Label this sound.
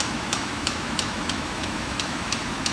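ticking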